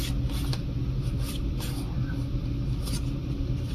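Pokémon trading cards sliding against one another as a stack is thumbed through card by card: a run of short, soft papery scrapes and flicks, irregularly spaced, over a steady low hum.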